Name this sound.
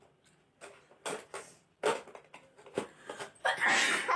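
sneeze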